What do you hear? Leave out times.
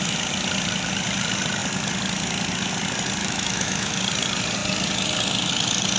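An engine running steadily at an even speed, a constant hum with a wide hiss over it.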